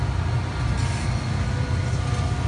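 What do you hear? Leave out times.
Norfolk Southern diesel freight locomotives passing close by, their engines and wheels making a steady low rumble.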